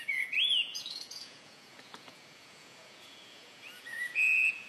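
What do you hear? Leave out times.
A bird singing short phrases of quick whistled notes that slide up and down.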